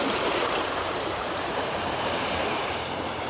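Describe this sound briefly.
Small bay waves washing onto the shore.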